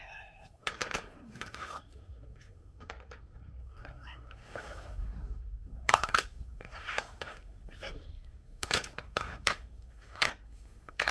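Several cats meowing on and off: a run of calls at the start, more around the middle and again near the end. Between them come sharp clacks of plastic food trays being set down and stacked on a tile floor.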